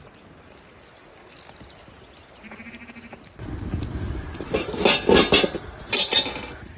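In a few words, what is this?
sheep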